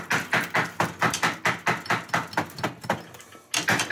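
Hammer striking a press-fitted idler wheel on a snowmobile's rear skid to knock it off its shaft: quick, even blows, about three or four a second, a short pause about three seconds in, then more blows.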